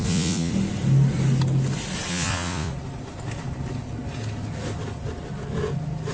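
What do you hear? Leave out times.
Square hollow steel tube being shifted and set in a drill press vise: metal scraping and rubbing, with a few sharp knocks, over a steady low hum.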